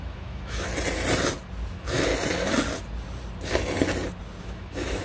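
A person slurping buckwheat noodles, four loud slurps in a row, each under a second long, about a second and a half apart.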